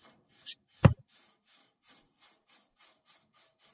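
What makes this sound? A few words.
brush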